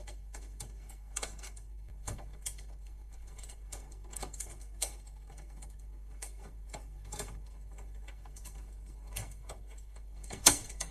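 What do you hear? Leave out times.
Small scattered clicks and taps of plastic and cable as a wire harness and flat ribbon cables are pressed into the plastic cable guides of an open Canon laser printer.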